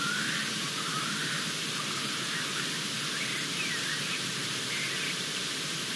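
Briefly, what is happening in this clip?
Birds calling over a steady outdoor hiss.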